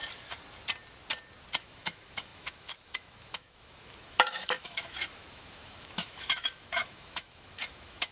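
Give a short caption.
Folding metal shovel scraping and scooping embers from a wood fire and dumping them onto a cast-iron Dutch oven lid: gritty scrapes with clinks of coals against metal.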